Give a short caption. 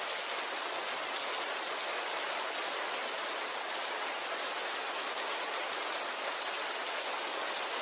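Steady rain falling: an even hiss of countless small drops, unchanging in strength, mostly in the higher pitches with little low rumble.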